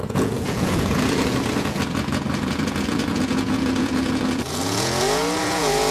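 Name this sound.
car engine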